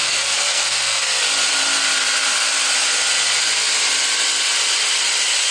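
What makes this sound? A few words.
power tool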